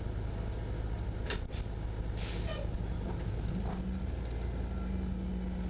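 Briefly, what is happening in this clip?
Orion 07.501 low-floor hybrid bus running with a steady low hum and scattered clicks and rattles.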